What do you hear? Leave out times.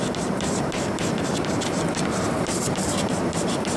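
Chalk writing on a chalkboard: a quick, irregular series of sharp taps and short scratches as the letters are stroked out.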